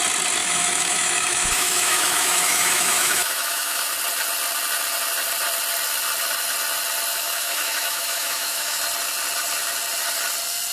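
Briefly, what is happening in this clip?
A Parkside direct-drive pillar drill turning a 3- or 4-flute end mill through aluminium, with an electric drill driving the XY table's feed screw: a steady whine from the motors with the noise of the cut, a bit chattery.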